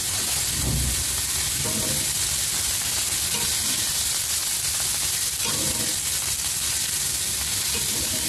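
Chicken tikka skewer sizzling steadily in olive oil on a hot, heavy dosa griddle as the oil is spooned over it, with a few faint knocks.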